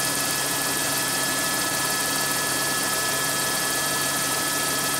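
Steady hum with several constant tones, high and low: helicopter cabin noise carried faintly on the crew's intercom audio.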